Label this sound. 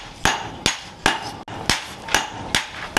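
hammer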